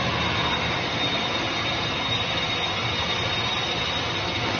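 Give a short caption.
A steady low rumbling drone with a faint, thin high tone held over it, unchanging throughout.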